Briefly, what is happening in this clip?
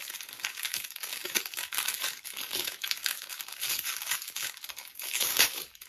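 Clear plastic wrapping crinkling and crackling as it is peeled off a compact mirror by hand.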